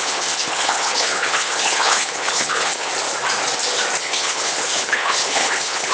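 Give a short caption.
Steady rushing, splashing water, starting and stopping abruptly.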